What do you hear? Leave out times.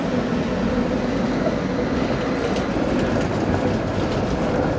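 Tatra T3-family trams running on street track: the steady rumble and rattle of wheels and traction equipment as a low-floor T3R.PLF tram pulls past.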